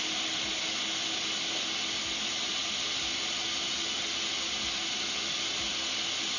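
Countertop blender running steadily, chopping fresh green herbs into green seasoning, its motor giving a loud even whir with a steady hum underneath.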